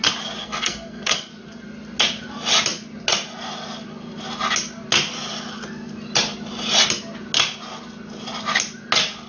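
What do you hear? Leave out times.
Wooden fingerboard with bearing wheels flicked through tricks on a stone countertop: many sharp, irregular clacks as the deck pops and lands, with a faint rolling rumble between them. A steady low hum runs underneath.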